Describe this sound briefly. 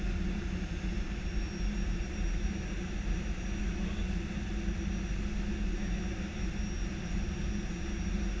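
Steady cockpit noise of an Airbus A319-115 on approach: an even low rumble and hum.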